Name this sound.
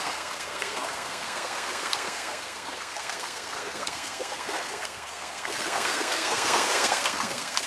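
waves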